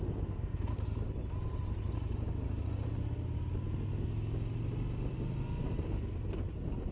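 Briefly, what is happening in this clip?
Yamaha Bolt's air-cooled V-twin engine pulling away from a stop and accelerating.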